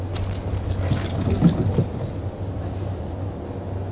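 Metal tags on a dog's collar jingling as the dog moves about, loudest about one to two seconds in, with a few light clicks.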